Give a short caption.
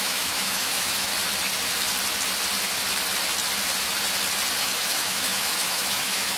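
Steady rain falling on a camper van, heard from inside: an even, unbroken hiss with no thunder.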